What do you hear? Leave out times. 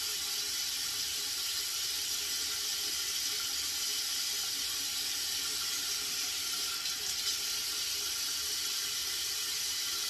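Steady rush of running water, like a tap left running, unchanging throughout.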